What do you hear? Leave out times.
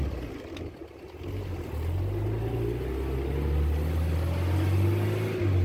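A 1961 Land Rover's freshly rebuilt four-cylinder petrol engine pulls the vehicle along while it is driven up through the gears. The engine note climbs in each gear and drops briefly at each of several gear changes.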